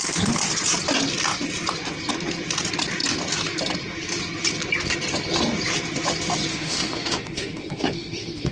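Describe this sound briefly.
Metal spoon clinking and scraping against steel cookware in short, irregular taps while a dessert mixture is stirred and spooned out.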